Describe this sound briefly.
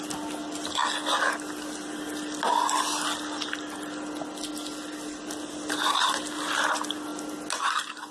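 Spoon stirring chicken pieces in a thick yogurt-and-spice marinade in a bowl.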